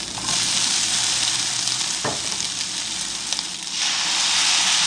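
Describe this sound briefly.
Sliced garlic and green onion sizzling in olive oil in a nonstick frying pan, stirred with a wooden spatula that knocks against the pan now and then.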